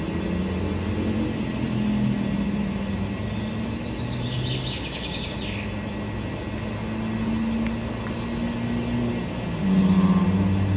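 Steady low rumble of a motor vehicle engine running, swelling louder about ten seconds in.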